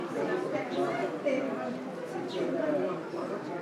Soundscapes > Urban
Field recording taken in the square of a small mountain village in the Maritime Alps in Italy, at 10 a.m., when the few people present are shopping in the shop and having breakfast at the bar. In the background, the sound of coffee cups and glasses, people talking, the trickling of a fountain, birds (Italian sparrows, swallows) and the slow flow of quiet life.